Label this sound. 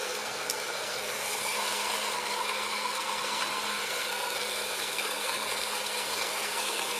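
egg spinner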